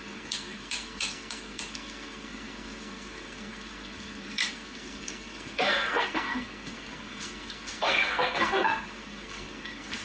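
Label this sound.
spoon and bowl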